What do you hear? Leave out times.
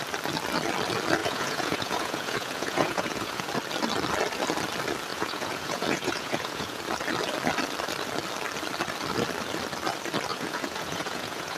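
Heavy rain falling steadily, a dense, even hiss.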